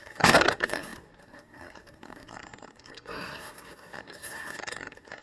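A pine block glued to foam board with Behr exterior paint being wrenched by hand: a loud rasping scrape about half a second in, then quieter rubbing and creaking from about three seconds in, as the paint bond holds.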